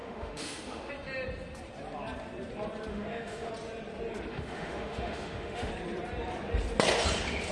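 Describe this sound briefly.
Echoing chatter of voices in a large sports hall, broken by a few sharp clashes of steel sparring longswords, some with a brief metallic ring, and thuds of footwork on the hall floor.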